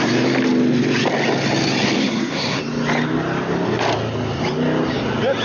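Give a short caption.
Radio-controlled monster truck's motor revving up and down as it drives and spins on gravel, with a crowd talking.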